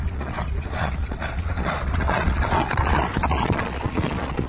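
Horse's hooves striking a sand arena: an uneven run of knocks, sharper and louder in the second half as the horse comes close.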